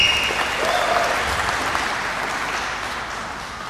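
Audience applauding in a large hall, slowly dying down. A brief high whistle sounds at the very start.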